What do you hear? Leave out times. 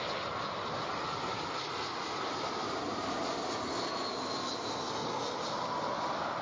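British Airways Airbus A320-232's IAE V2500 turbofan engines on final approach, a steady jet noise as the airliner passes low overhead.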